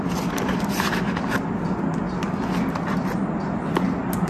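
Soft rustling and small taps as a plastic binder pocket, a sticker sheet and cash-binder pages are handled and shut, over a faint steady hum.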